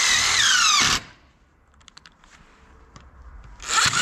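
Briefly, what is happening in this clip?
Power drill driving screws to fix metal gutter hangers, in three runs.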